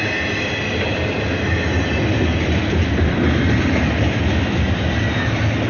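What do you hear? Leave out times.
Double-stack intermodal container train's well cars rolling past close by: steady wheel-on-rail rumble, with faint high wheel squeals coming and going.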